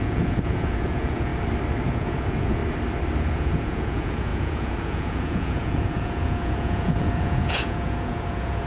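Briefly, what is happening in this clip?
Tugboat's diesel engines running steadily under load as its fendered bow pushes against a cargo ship's hull: a low, even rumble.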